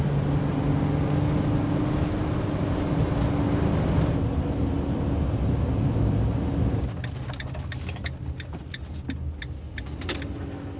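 Camper van driving, heard from inside the cab: a steady engine hum and road noise at speed. About seven seconds in it drops to a quieter low-speed run, with a few light clicks.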